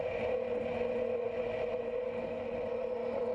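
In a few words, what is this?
bandsaw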